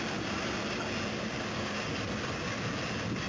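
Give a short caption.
A train of goods wagons rolling past and drawing away, a steady rumbling noise that grows gradually quieter as it recedes, with wind on the microphone.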